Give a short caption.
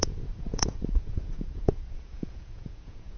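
Handling noise from a handheld camera: irregular low thumps and rumbles.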